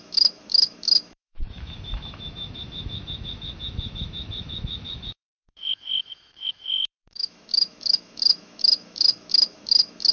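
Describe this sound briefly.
Cricket sounds.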